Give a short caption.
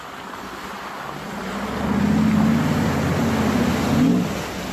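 Toyota Land Cruiser V8 engine pulling through a muddy water hole, with a loud rush of splashing water.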